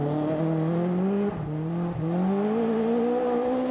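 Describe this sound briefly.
Rally cars running flat out on a loose gravel stage, their engines revving hard and climbing in pitch through the gears, dropping back at each gear change, several passes in turn. Between them comes the noisy rush of tyres on gravel.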